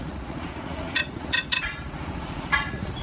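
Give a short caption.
Sharp metallic clinks of a long-handled wrench working bolts on a Hino 1J truck engine's cylinder head.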